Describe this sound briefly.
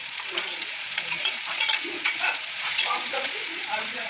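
Sliced onion and chilli sizzling in hot oil in a wok, with a metal spatula stirring and scraping against the pan in sharp clicks and scrapes.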